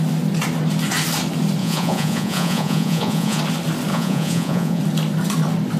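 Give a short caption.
Hands lathering a wet Yorkshire terrier's soapy coat: irregular wet squishing and crackling of foam and fur, over a steady low hum.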